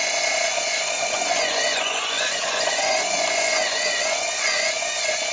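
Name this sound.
meat grinder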